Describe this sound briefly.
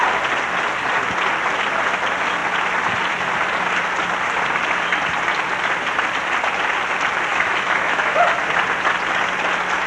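Audience applauding steadily.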